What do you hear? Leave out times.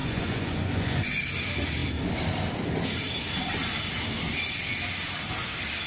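Loaded freight train flatcars rolling past with a steady rumble of steel wheels on the rails and a high, steady wheel squeal.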